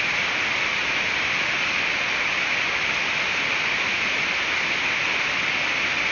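Steady, even hiss with nothing else over it, the background noise of the recording with no voice or sobbing.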